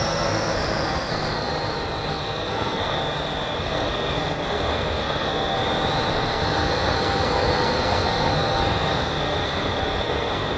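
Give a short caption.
Onboard sound of a foam RC Vulcan model in flight, heard from a keychain camera on its nose: a steady rush of wind and motor noise with a high motor whine.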